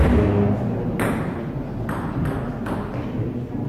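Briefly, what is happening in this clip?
Table tennis ball knocks.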